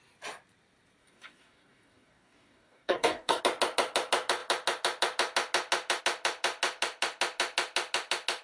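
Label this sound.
drill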